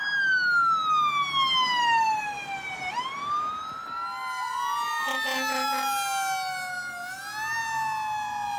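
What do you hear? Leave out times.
Emergency vehicle sirens wailing in long falling and rising sweeps.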